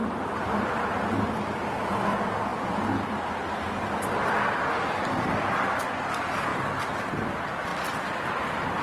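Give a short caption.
Vehicle engines running, with steady traffic noise.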